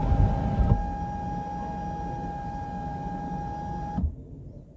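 Electric panoramic sunroof motor of an MG Gloster running with a steady whine as the roof closes, heard inside the cabin, then stopping with a click a little over three and a half seconds in as the roof shuts.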